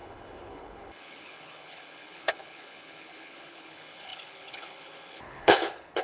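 Low room noise with a single click, then a quick run of about five sharp metallic knocks and clanks near the end as an aluminium cooking pot is handled.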